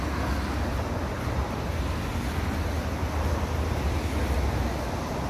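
Wind buffeting the microphone in a steady low rumble, over the even hiss of rough surf breaking on the beach.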